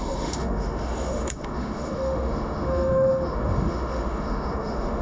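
An insect chirping in a steady rhythm, about four short high chirps a second, over faint outdoor background noise, with one sharp click about a second in.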